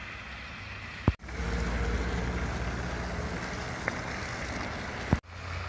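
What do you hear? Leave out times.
Outdoor traffic ambience on a snowy road.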